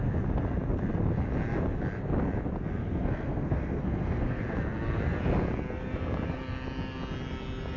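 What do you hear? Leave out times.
Wind buffeting the microphone over the rumble of a moving vehicle.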